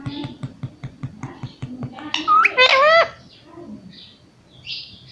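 Indian ringneck parakeet tapping its beak on a hard plastic surface, about four or five quick taps a second. About halfway through it gives one loud call, rising and falling in pitch.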